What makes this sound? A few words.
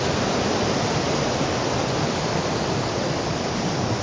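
river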